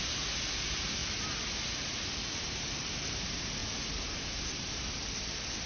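Steady outdoor background noise: an even hiss with a low, unsteady rumble beneath it, and no distinct sound events.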